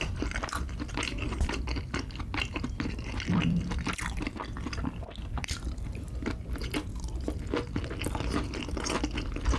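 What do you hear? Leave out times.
Close-miked chewing of nigiri sushi: a dense, steady stream of small wet mouth clicks and smacks.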